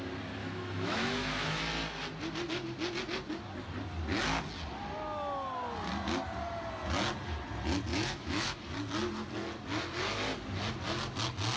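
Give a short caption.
Monster truck's supercharged V8 revving hard, its pitch repeatedly rising and falling, with many sharp cracks throughout.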